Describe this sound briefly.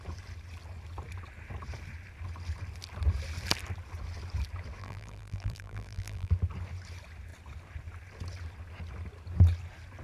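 Wind buffeting the microphone of a sea kayak's bow camera as a steady low rumble, with irregular sharp slaps and splashes of choppy water against the hull.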